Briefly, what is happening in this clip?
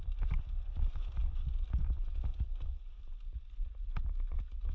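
Mountain bike riding down a dusty dirt trail, heard from a camera on the rider: steady wind rumble on the microphone, tyres crunching over dirt and loose rock, and many short rattles and knocks as the bike goes over bumps.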